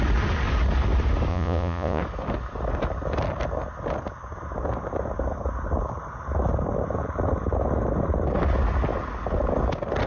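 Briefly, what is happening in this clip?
Wind buffeting the microphone.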